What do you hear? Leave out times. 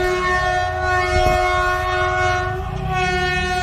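Train horn sounding long, repeated multi-tone blasts with short breaks between them, the chord shifting in pitch from blast to blast, over the low rumble and clatter of a moving train.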